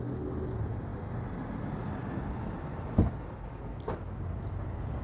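Cardboard carton lifted off an air-conditioner indoor unit and set down, with a sharp knock about three seconds in and a lighter one a second later, over a steady low rumble of background noise.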